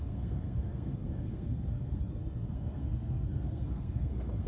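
Steady low rumble of road and tyre noise inside the cabin of a moving 2020 BMW 7 Series, with one short chirp near the end.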